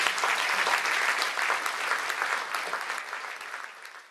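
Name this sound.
applause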